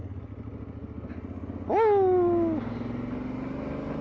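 A Honda Africa Twin CRF1000L parallel-twin engine running as the bike climbs, its note rising slowly in pitch near the end as it picks up speed. About two seconds in, a loud call falls in pitch and lasts just under a second.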